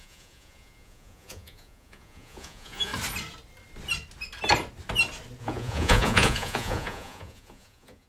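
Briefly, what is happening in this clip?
Wooden hand loom being worked while weaving a twill: wooden parts sliding, rubbing and knocking in two spells with a quieter stretch between.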